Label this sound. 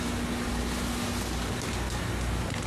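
plastic bag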